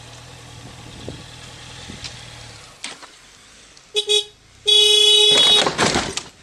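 A vehicle horn gives a short toot and then a longer blast as a van reverses into a stopped motorcycle, followed by a burst of knocks and clatter as the van makes contact. A low engine hum fades out about two and a half seconds in, before the horn.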